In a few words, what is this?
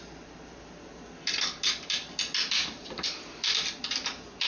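metal hardware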